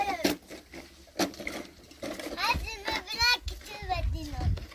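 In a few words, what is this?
voice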